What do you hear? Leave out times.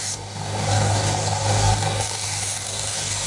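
Belt grinder motor running with a steady hum while a steel knife blade cut from a reciprocating saw blade is ground on the belt.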